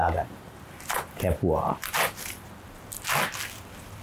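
A bunch of fresh green leaves crunching and rustling as they are pressed and gathered on a wooden chopping board, in a few short separate crunches, the last and loudest near the end.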